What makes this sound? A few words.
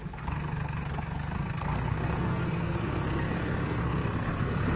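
backhoe engine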